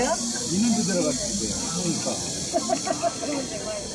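People talking near the microphone, several voices at once, over a steady high-pitched hiss.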